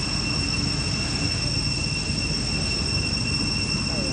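Steady outdoor ambience: a constant high-pitched whine held on one pitch, over a low rumble of background noise.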